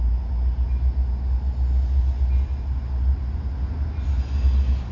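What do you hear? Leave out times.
Deep, steady rumble of an approaching train's diesel locomotives, slowly growing louder.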